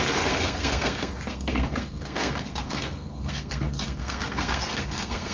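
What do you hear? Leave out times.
Plastic bag of frozen mixed berries crinkling and rustling as it is handled and cut open, with a few sharp clicks. A low steady hum runs underneath.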